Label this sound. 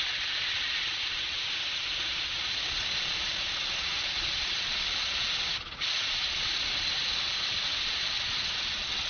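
compressed air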